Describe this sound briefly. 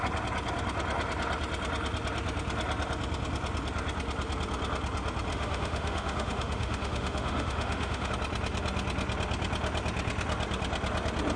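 John Deere 730 two-cylinder diesel engine running under load while pulling a weight-transfer sled, with a steady, fast firing beat.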